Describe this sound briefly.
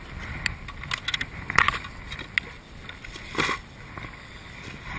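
Scattered sharp knocks and clicks of a fish and a measuring ruler being handled against a kayak's hull.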